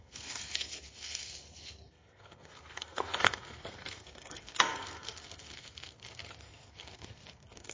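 Cardboard box and paper packet of black snake firework tablets being handled and opened: irregular crinkling and tearing of the packaging, with one sharper click about five seconds in.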